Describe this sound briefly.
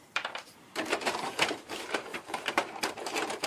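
Plastic parts of a Canon MP470 inkjet printer clicking like a ratchet as they are worked by hand.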